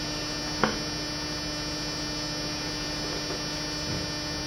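Steady electrical hum with a faint high whine, and a single faint click just under a second in.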